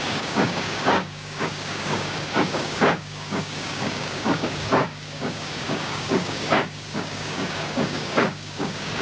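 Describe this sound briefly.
Steam train running.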